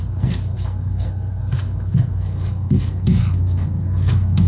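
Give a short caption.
A silicone spatula stirring and scraping onions, mushrooms and garlic sautéing in butter in a nonstick frying pan, with scattered light scrapes and taps. A steady low hum runs underneath.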